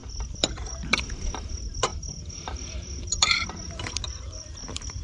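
Insects droning in a steady high tone, with scattered sharp clicks and knocks over a low rumble.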